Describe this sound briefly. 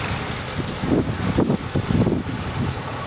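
Simplex diesel locomotive's engine running as it draws its train of open carriages along the narrow-gauge track.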